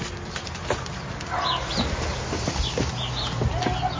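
Small birds chirping in short repeated calls over a steady low rumble, with a few knocks and taps in the second half.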